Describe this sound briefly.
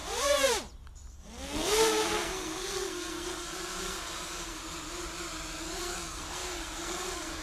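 Small 3D-flight quadcopter's electric motors whining, the pitch swinging rapidly up and down with the throttle.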